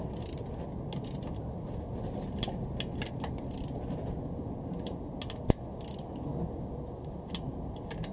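Torque wrench ratchet clicking in short irregular bursts as the connecting-rod cap nuts of a Honda B18C4 engine are tightened to the first torque step of 20.3 N·m. There is one sharper single click about five and a half seconds in.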